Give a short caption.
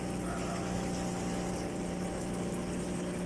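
Aquarium air pump and sponge filter running: a steady hum over the sound of moving water.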